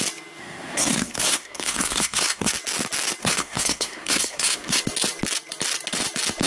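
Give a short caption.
Rapid, irregular clicking and clattering of hand tools and metal parts being worked.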